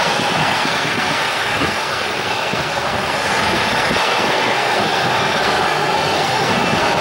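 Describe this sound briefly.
Airbus A321-211's CFM56 turbofan engines running at low thrust as the airliner taxis.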